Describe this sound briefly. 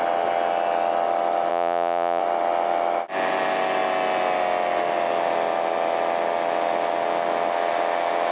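Paramotor engine running steadily at cruise power, heard from the pilot's seat.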